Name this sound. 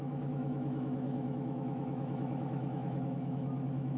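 engine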